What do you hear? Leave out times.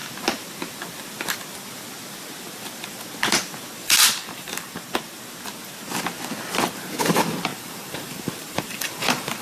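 Plastic snap clips of an MSI GT60 laptop's cover panel above the keyboard clicking into place as it is pressed down by hand. The clicks are irregular and sharp, three of them louder than the rest, with light handling rustle between.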